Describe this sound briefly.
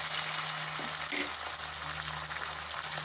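Chopped tomatoes and onions sizzling in hot oil in a nonstick kadai while a spatula stirs them.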